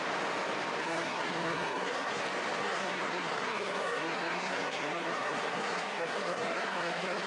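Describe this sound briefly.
Heavy diesel engines running steadily: a Kobelco 350 excavator, with its Hino six-cylinder diesel, and a tipper truck maneuvering close by to be loaded.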